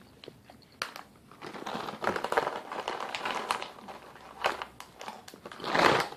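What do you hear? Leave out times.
Basset hound chewing and crunching a treat: irregular bouts of crisp crunches with short quiet pauses between them.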